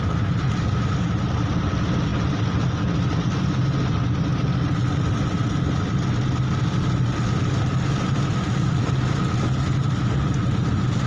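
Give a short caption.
Steady car cabin noise while driving on a rain-soaked road: a low engine and tyre hum with the hiss of rain and wet road.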